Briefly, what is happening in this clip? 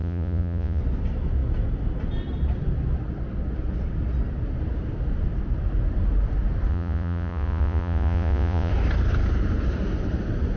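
City street traffic: a steady rumble of car engines and tyres.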